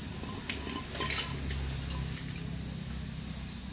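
A few light metallic clinks and taps of tools and engine parts handled around a bare motorcycle crankcase, with a short ringing ping about two and a half seconds in, over a steady low rumble.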